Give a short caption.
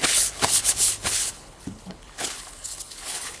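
Paper towel rubbing and crumpling as greasy hammer-drill parts are wiped clean.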